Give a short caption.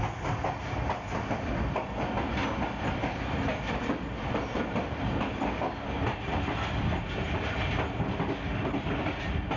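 PHA-20 diesel locomotive running at speed, heard in the cab with the side door open: a loud, steady rush of running noise with the clickety-clack of the wheels over the rail joints.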